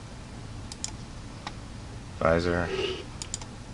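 A few quiet, sharp clicks at a computer, several in quick pairs, as lighting modes are selected in software. A man's voice gives a short hum a little past halfway.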